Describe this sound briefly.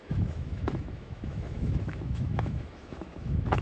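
Footsteps on a dirt footpath, with low gusty rumbling from wind on the microphone and a few sharp clicks along the way.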